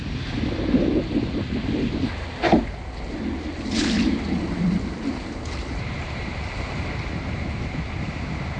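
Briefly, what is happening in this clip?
Seawind 1600 catamaran motoring away from a dock: a low steady rumble of engine and wind on the microphone, with water moving along the hulls.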